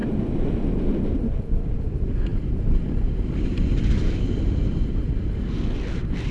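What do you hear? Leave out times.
Wind buffeting the camera's microphone in flight under a tandem paraglider, a loud rumble that surges and eases.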